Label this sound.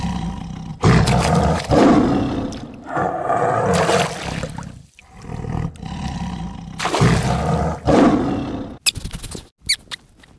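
tiger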